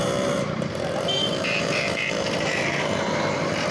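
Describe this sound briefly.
Road traffic noise: motorcycles and other vehicles running and passing on a busy street.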